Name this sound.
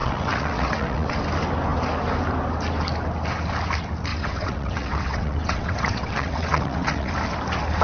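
footsteps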